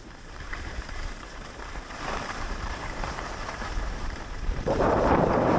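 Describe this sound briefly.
Wind rushing over the microphone of a camera worn while skiing downhill.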